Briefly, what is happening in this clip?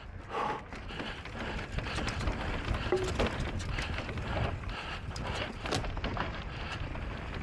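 E-bike descending a rough mountain trail at race speed: steady tyre noise over rock and gravel with frequent rattling knocks from the bike, and wind on the microphone.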